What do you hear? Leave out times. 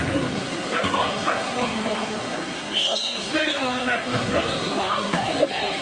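A basketball bouncing on a hardwood gym floor, irregular sharp strikes among players' footsteps, with indistinct voices carrying in a large, echoing gym.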